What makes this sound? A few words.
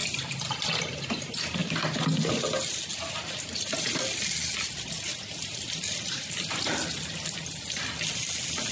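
sink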